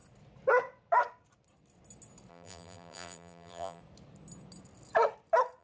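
A dog gives two short, high yips about half a second in and two more near the end, with faint clicks in between, while sniffing after a gecko hidden in a woodpile.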